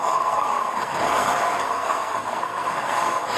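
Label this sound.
vehicle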